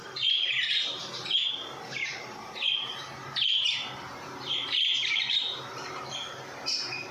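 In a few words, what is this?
finch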